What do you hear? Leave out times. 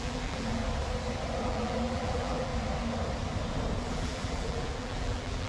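Steady hiss of heavy rain on a city street.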